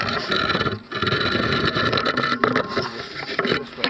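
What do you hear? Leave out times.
Handling noise close to the microphone: scattered knocks and rubbing.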